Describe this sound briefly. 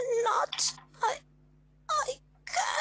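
A person's voice making a run of about six short wordless wailing, moaning cries: frustrated whining at not being able to do something.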